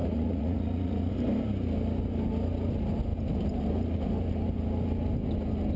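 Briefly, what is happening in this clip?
ATV (quad) engine running under load on a dirt trail.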